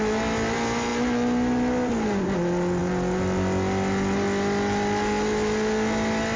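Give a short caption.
Ford Pinto race car's engine heard from inside the car, running at high revs on track.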